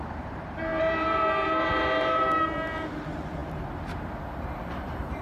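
Train's air horn sounding one long blast of several tones together, about two seconds long, starting about half a second in. A low steady rumble from the approaching train runs underneath.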